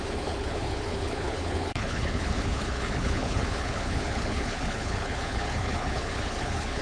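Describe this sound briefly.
International MaxxForce 13 inline-six diesel idling steadily at about 600 RPM, at normal idle now that the forced DPF regeneration has finished.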